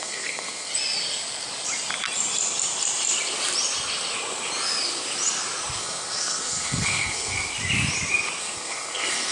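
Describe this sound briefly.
Birds chirping and calling in leafy tropical vegetation over a faint, steady, high-pitched insect-like hum.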